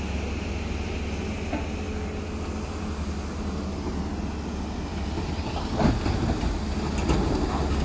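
Diesel engines of working hydraulic excavators running with a steady low rumble, with a few short knocks about five and a half to seven and a half seconds in.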